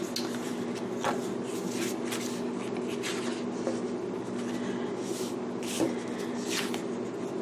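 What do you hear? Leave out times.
Paper rustling and brief scrapes, scattered irregularly, as planner pages and a sticker sheet are handled, over a steady low hum.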